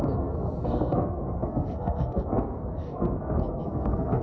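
Heavy bombardment: a continuous deep rumble of distant explosions running together, with scattered sharp cracks.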